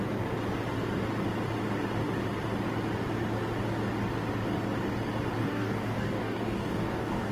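Steady background hiss with a low steady hum underneath, holding an even level with no distinct clicks or beeps.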